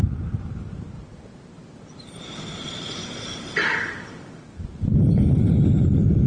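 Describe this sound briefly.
Slow, deep breathing blown onto the microphone.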